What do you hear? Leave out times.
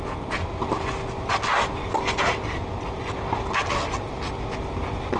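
Tennis ball struck with rackets and bouncing during a rally on a clay court: a string of short, sharp knocks.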